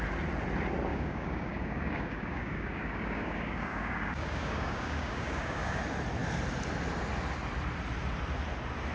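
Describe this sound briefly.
Steady drone of piston-engined propeller aircraft flying overhead in a formation of three, heard over open-air rumble.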